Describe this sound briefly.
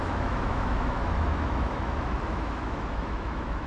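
Steady city road-traffic noise.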